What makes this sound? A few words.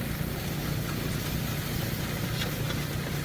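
water pump engine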